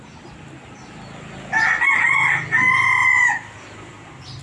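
A rooster crowing once, about one and a half seconds in: a loud call of under two seconds with a short break before a held final note.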